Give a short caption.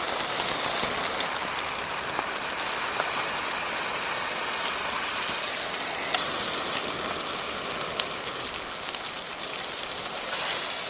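Steady hiss of a steak sizzling in a frying pan on a gas canister stove, with rain pattering on the tent.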